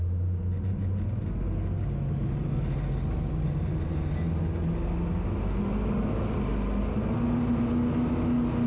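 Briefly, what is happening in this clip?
Twin Mercury Racing 1550 twin-turbocharged V8s with M8 sterndrives, heard from inside the boat's cabin, pulling hard.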